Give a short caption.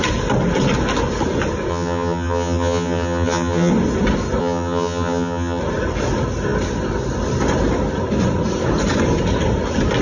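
Skatepark din: skateboard wheels rolling on concrete and wooden ramps, with a few sharp clacks and slaps of boards hitting the ground.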